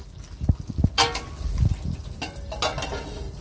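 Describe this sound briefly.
Metal spatula stirring and scraping thick curry in a steel kadai, with a few sharp metal-on-metal knocks.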